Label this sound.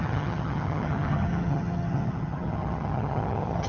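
fire truck engine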